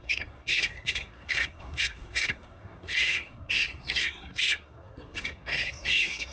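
A troop of macaques giving short, harsh calls one after another, about two a second.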